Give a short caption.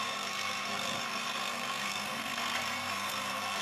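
Drill press motor running with a steady hum while a twist drill cuts into a metal block, with a few faint ticks from the cut.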